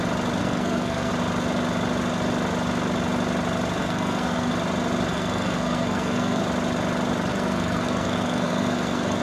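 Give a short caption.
Cine film projector running: a steady motor hum with a fast, even mechanical chatter from the film mechanism.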